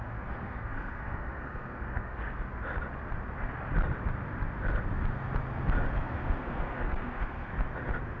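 Wind buffeting the microphone of a camera carried by a runner: a steady rumble, with thumps from the running strides jolting the camera, about three a second, growing stronger about halfway through.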